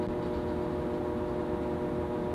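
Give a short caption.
Steady hum of a small electric motor, such as a fan, running at one speed, with several steady tones layered in it and a few faint clicks.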